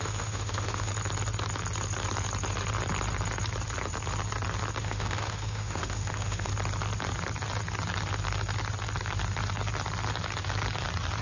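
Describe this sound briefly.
Gentle rain falling steadily on leaves and wet paving, a dense even patter of drops, with a low steady hum underneath.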